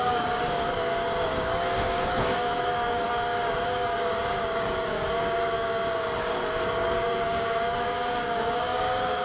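Hexacopter's six electric motors and propellers whining steadily in flight, several tones holding nearly level with small wavers and a brief dip near the end, over a low rumbling wind noise on the onboard camera's microphone.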